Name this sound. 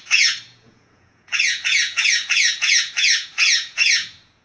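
parakeet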